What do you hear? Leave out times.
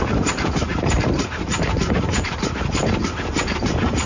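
GWR 2-6-2 Prairie tank steam locomotive No 5552 working a train along the line, heard from close beside it: a steady, regular beat of exhaust and running gear over the rumble of wheels on rail.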